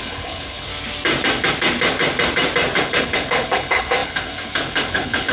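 A metal spoon knocking quickly against a cooking pot, about five sharp ringing knocks a second, starting about half a second in and stopping shortly before the end.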